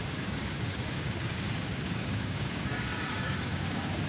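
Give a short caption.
Steady noise of heavy city street traffic, engines and tyres blended into an even din.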